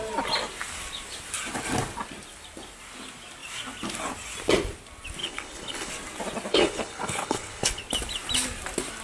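Knife and cleaver chopping boiled buffalo hide on wooden chopping blocks: scattered sharp chops, the two loudest about four and a half and six and a half seconds in. Chickens cluck in the background.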